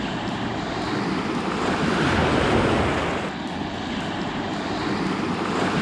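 Waves washing at the water's edge, with wind on the microphone: a steady rushing noise that swells twice and eases.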